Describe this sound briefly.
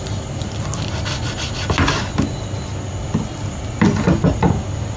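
Large chef's knife slicing raw chicken breast on a plastic cutting board: irregular knocks of the blade striking the board.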